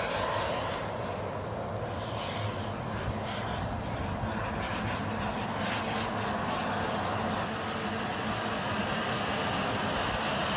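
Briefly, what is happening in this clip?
Radio-controlled model jet flying.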